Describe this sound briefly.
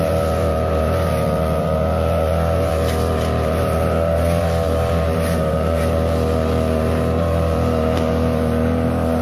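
Backpack brush cutter engine running at steady high speed while its blade cuts through tall grass.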